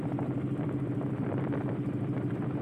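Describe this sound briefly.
Engine of a motorized bamboo outrigger boat running steadily at constant speed, a loud even drone with no change in pitch.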